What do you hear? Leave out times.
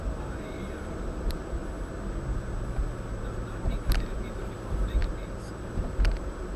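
Road and engine noise of a moving car heard from inside the cabin: a steady low rumble with scattered sharp clicks and knocks.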